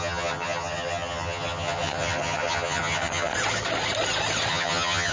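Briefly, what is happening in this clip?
Radio-controlled scale crawler's electric motor and drivetrain running over a log pile, with a steady low hum and a few sharp knocks as the tires and chassis hit the wood.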